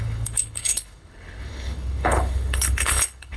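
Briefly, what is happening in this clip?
Power tools working steel.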